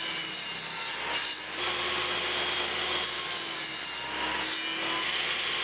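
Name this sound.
table saw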